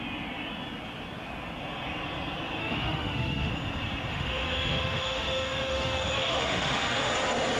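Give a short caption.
Gulfstream G150 business jet taking off, its twin Honeywell TFE731 turbofans at takeoff power, growing louder as it lifts off and passes overhead.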